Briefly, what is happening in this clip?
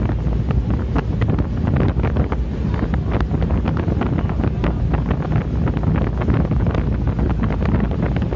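Heavy wind buffeting the microphone on an open boat, a loud, steady rumble with constant crackling gusts.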